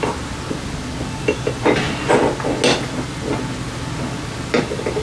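Light clicks and taps of small drone frame parts and 3D-printed plastic pieces knocking together as they are fitted by hand, scattered and irregular, the sharpest click about two and a half seconds in.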